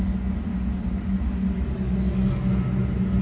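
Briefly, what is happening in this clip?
Sundown Audio SA-12 subwoofers in a car's wall enclosure playing deep bass at high volume, heard from inside the car: a heavy, steady low-end drone with little else above it.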